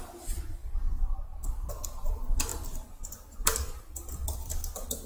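Computer keyboard typing: keys clicking in short, irregular runs over a steady low hum.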